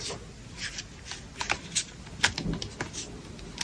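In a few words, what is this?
acrylic stamp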